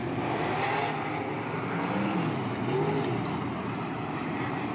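USAC sprint cars' V8 engines running on the dirt oval, a dense, steady sound with the engine pitch rising and falling as the cars go through the turns.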